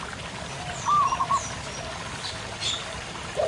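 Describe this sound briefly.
Zebra doves (perkutut) and spotted doves (tekukur) cooing back and forth.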